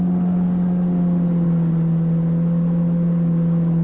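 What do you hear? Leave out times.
Outboard motor pushing a jon boat along at steady speed, running at an even pitch.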